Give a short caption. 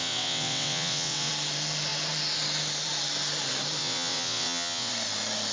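International Harvester 1086 super farm pulling tractor's diesel running at full throttle under load while pulling the sled.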